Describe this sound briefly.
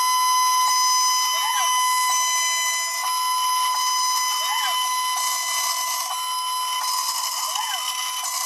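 CNC milling machine spindle running with an end mill cutting profiles out of a metal sheet: a steady high-pitched whine made of several tones.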